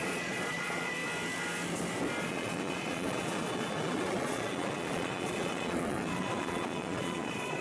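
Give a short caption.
A crowd of motorcycles running at speed, heard from a motorcycle riding among them, with a dense rush of engine and wind noise. Several steady high-pitched tones sound on and off over it.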